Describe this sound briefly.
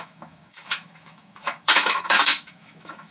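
Steel bar clamps and pine frame pieces being handled on a wooden workbench: irregular clicks, knocks and metallic clatter as the clamps are laid across the frame and their jaws slid and tightened.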